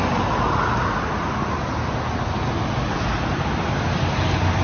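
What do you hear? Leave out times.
Steady city road traffic.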